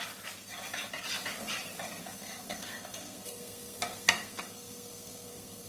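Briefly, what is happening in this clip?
Lardons frying gently in butter and shallot in a stainless saucepan.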